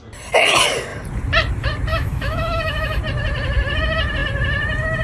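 A loud short yelp about half a second in, then a cat gives a few short meows and one long, steady, slightly wavering meow lasting about three seconds.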